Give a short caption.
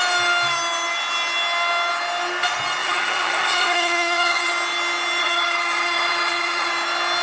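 Plunge router running and cutting a shallow hinge recess into softwood: a steady high whine over the noise of the cut, its pitch wavering slightly.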